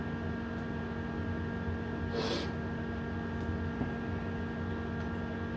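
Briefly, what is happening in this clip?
Steady electrical hum with several fixed tones, with a few faint clicks from a computer keyboard and mouse in use.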